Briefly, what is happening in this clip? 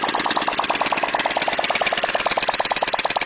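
1974 Honda CT70's swapped-in 125cc horizontal single-cylinder engine running with no muffler, its exhaust coming straight out of the bare header pipe as a rapid, steady pulsing.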